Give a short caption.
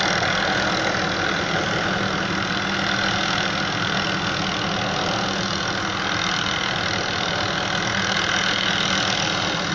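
Helicopter hovering.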